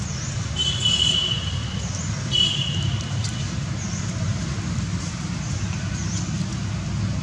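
Two short high-pitched animal squeaks, about a second and a half apart, over a steady low rumble.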